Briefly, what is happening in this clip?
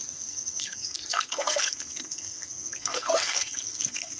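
Hands sloshing and splashing river water while a caught fish is rinsed and cleaned in the shallows.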